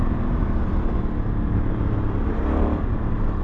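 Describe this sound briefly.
Honda Africa Twin motorcycle under way, its engine pitch climbing and dropping several times as it accelerates through the gears and eases off, over a constant heavy rush of wind and road noise.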